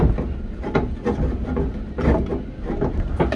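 A flat wooden spatula stirs and turns thick mashed-potato fufu dough in a stainless saucepan, scraping and knocking irregularly against the pot.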